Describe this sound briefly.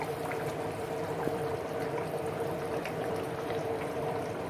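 Chicken curry boiling steadily in an open pressure cooker on a gas burner, a continuous bubbling.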